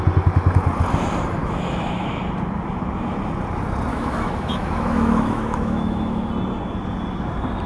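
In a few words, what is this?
motorcycle engine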